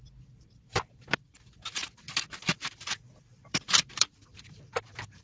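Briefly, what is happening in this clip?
Irregular clicks, taps and knocks of a screwdriver and hands working on the plastic casing of an electric fan heater, unscrewing and handling it, with small clusters of quick clicks.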